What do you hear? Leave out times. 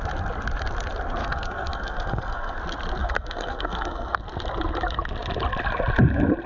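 Underwater sound picked up by a snorkeler's submerged camera: a steady churn of water and bubbling with many small crackling clicks.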